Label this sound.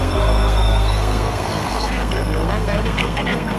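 turboprop aircraft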